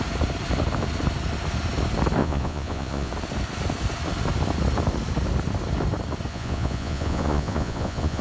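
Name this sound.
tractor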